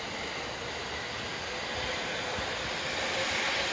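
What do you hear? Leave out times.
JR East 209-series electric commuter train pulling out of the station.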